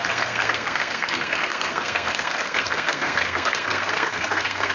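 Audience applauding steadily, a dense even clapping from a large crowd.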